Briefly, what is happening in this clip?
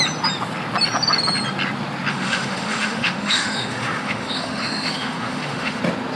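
A flock of ducks and other waterbirds calling.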